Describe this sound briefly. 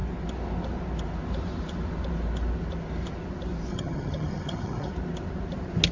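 Steady low rumble inside a broken-down car as it is pushed slowly along the road, its tyres rolling on the tarmac. A few sharp clicks or creaks come through now and then.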